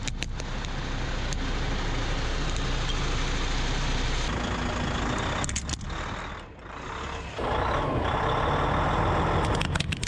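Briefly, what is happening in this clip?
Car and truck engines running low as the tyres roll slowly over plastic toy figures and glass Christmas baubles, with sharp cracks and crunches as they are crushed. The sound is made up of several short clips that cut abruptly one to the next.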